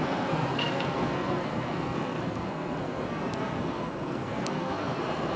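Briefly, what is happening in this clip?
Steady rumble of a vehicle driving slowly, an even noise of road and engine with no break, and a few faint clicks scattered through it.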